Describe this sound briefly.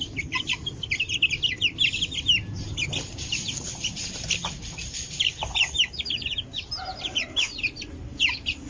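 A group of young Aseel chicks peeping continuously: many short, high peeps, each dropping in pitch, overlapping as they walk about and peck.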